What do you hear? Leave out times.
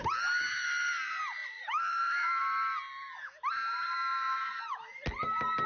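A person screaming: quick rising-and-falling cries.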